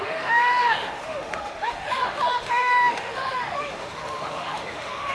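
Spectators' high-pitched shouts and calls of encouragement at a water polo game, loudest about half a second in and again around two and a half seconds in, over the steady background of the pool crowd.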